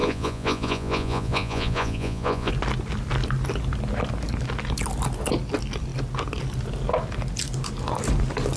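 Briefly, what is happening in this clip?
Close-miked chewing of a soft donut, with many small wet mouth clicks and smacks and a few sharper ones. A faint steady low hum runs underneath.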